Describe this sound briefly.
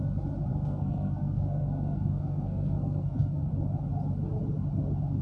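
Passenger train running, heard from inside the carriage: a steady low rumble.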